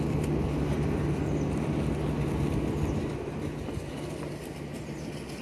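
Dogs' paws padding and scuffling on grass and dirt as they play, over a low steady rumble.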